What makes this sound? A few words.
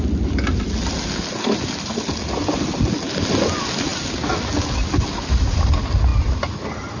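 grilling meat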